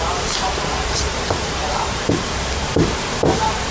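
Hands handling paper petals and a glue stick on a tabletop: faint paper handling, then from about two seconds in a run of short light taps, roughly one every two-thirds of a second, getting louder.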